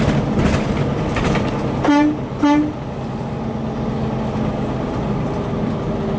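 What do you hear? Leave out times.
Semi-truck engine running, heard inside the cab while driving slowly through town.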